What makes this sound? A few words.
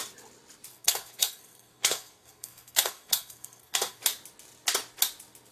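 solenoid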